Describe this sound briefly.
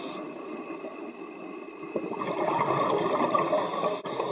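Scuba diver breathing through a regulator underwater.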